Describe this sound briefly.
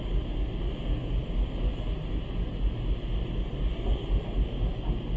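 Wind buffeting the microphone on a ferry's open deck, over the steady rumble and rush of the ship under way and its wake.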